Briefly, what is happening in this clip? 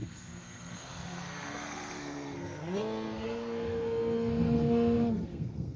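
Large electric RC aerobatic plane, a Slick 540 with a Boos 180 motor on 12S, passing low with its motor and propeller whining.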